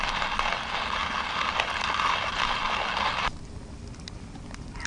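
Hand-cranked coffee grinder grinding coffee beans: a steady gritty crunching that cuts off suddenly about three and a half seconds in.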